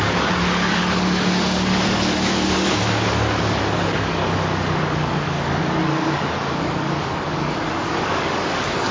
Soundscapes > Urban
20251024 EstacioLaCampana Cars Bike Humans Voices Stressful
Voices, Stressful, Cars, Humans, Bike